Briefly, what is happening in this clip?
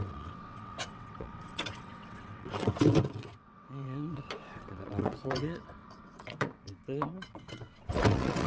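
Scattered thunks and knocks as a service compartment door on a pressure-washing trailer is opened and the hose fittings inside are handled.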